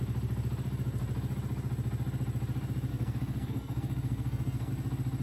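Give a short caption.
2014 Yamaha YZF-R125's single-cylinder four-stroke engine idling steadily through an aftermarket Akrapovic exhaust.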